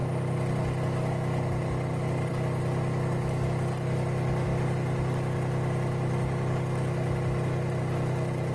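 Suzuki Intruder motorcycle engine running steadily at idle, turning the front pulley of a newly fitted belt-drive kit with no belt on yet.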